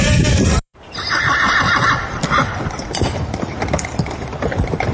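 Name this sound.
goat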